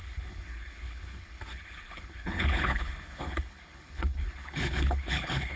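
Lake water sloshing and lapping against the hull of a floating RC seaplane, picked up by a camera mounted in its canopy, with uneven low buffeting and two sharp knocks, one about three and a half seconds in and one near the end.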